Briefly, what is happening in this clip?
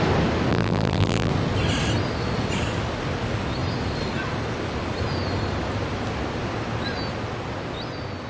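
Sea surf breaking on rocks and a pebble beach.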